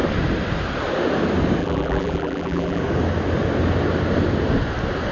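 Heavy ocean swell surging and breaking into white water below the rocks, a steady low rushing wash, with wind buffeting the microphone.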